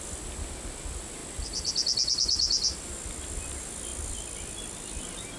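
Insects chirring in a faint, steady, high thin buzz. About one and a half seconds in, a louder rapid series of about a dozen short high chirps lasts just over a second.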